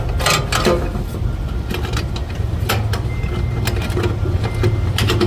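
Small hand clicks and taps on the generator's air-filter cover as it is closed and its fastener done up by hand: a few scattered light clicks, with a quick little run of them a little after five seconds.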